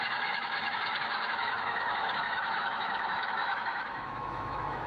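Model locomotive's DCC sound decoder playing a Class 45 diesel engine recording through a small onboard speaker, thin and without bass, while the train's wagon wheels rattle over the track. It eases off slightly about four seconds in as the locomotive draws away.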